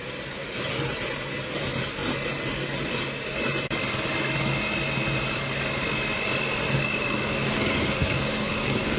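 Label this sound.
hand mixer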